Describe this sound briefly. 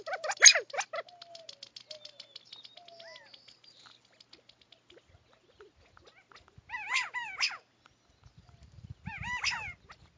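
Quail calling while feeding.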